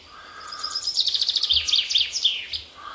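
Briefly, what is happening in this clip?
A small songbird singing.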